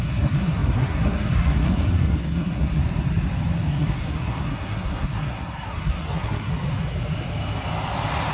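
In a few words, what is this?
jet engine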